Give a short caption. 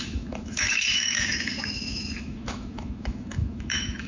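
Dishes and metal utensils clinking and knocking at irregular intervals.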